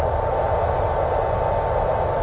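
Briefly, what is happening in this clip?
Steady, unchanging hiss with a constant high hum tone running through it: static on the audio of an analog 1.3 GHz FPV video downlink.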